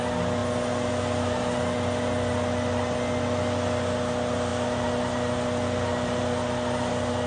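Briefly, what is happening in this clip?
Arjes VZ 950 Titan shredder running steadily as it shreds mattresses: a constant engine and drive hum with several steady tones, and no knocks or changes in pitch.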